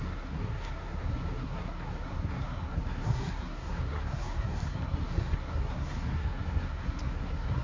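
BMW X3 M Competition with its 3.0 L twin-turbocharged six-cylinder engine driving at a steady pace: a steady low rumble of engine and road noise, with no revving.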